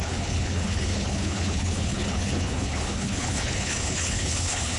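Steady low rumble of a motor vehicle engine running, with a hiss like passing traffic building from about three and a half seconds in.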